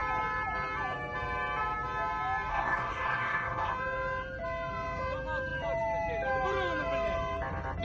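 A siren wailing, its pitch sweeping slowly up and then down, over a jumble of steady tones that change pitch every half second or so.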